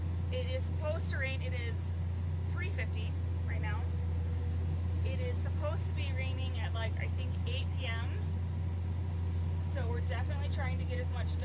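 Tractor engine's steady low drone heard from inside the closed cab during side-dressing, with a woman talking over it.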